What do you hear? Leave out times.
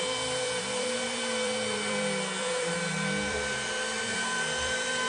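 CNC router carving a wooden sign: the router spindle runs with a steady high whine.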